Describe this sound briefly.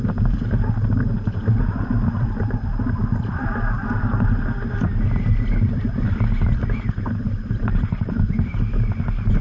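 Wind buffeting the microphone and choppy water slapping a kayak's hull in strong wind, a steady low rumble with a few brief knocks as anchor gear is handled on deck.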